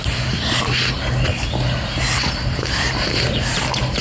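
Lagotto Romagnolo dog swimming with a stick in its mouth, breathing hard through its nose, with small splashes of water; faint and irregular.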